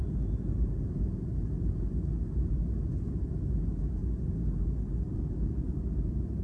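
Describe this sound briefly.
Steady low rumble inside the cabin of a Boeing 757 as it taxis: engine drone and rolling noise.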